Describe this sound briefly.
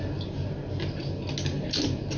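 Eating sounds as fried marinated milkfish (daing na bangus) is bitten and chewed: scattered sharp clicks and smacks.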